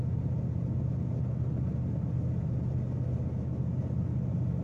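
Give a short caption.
A car driving along steadily.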